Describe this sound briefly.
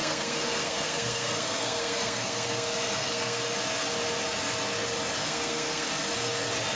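Fadal VMC 6030 vertical machining center running under its CNC program, a steady machine whir.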